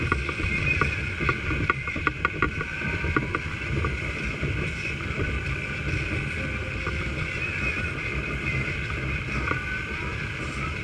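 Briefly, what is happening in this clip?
Outboard motor of a small aluminium boat running steadily at cruising speed, with water rushing past the hull.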